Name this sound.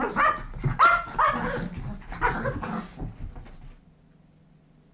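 dog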